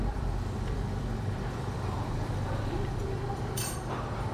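Steady low hum and rumble of a Korean barbecue restaurant's background machinery, with a short clink near the end.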